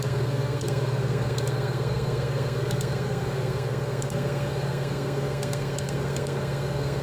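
A computer mouse clicking about eight times at irregular intervals, each click a quick double snap of press and release, over a steady low hum.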